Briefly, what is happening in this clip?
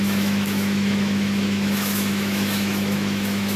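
A loud steady low hum throughout, with a few brief crunches of crisps being chewed and rustles of the crisp packet.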